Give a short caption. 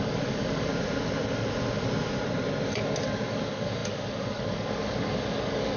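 Steady background noise with two sharp clicks.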